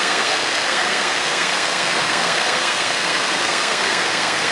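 Steady, even rushing noise with no separate events and no change in level.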